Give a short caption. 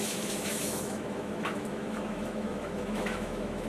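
Water running from a kitchen sink tap in spells, with dishes and utensils knocking against the sink and each other, over a steady low hum.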